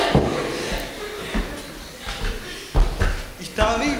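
Indistinct talking in a hall, broken by several short knocks and thumps, the loudest about three seconds in.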